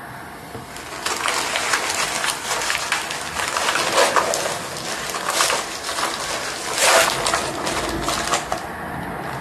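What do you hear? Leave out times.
A keyboard's thin plastic protective sleeve crinkling and rustling in bouts as the keyboard is handled out of it, with small clicks and taps throughout.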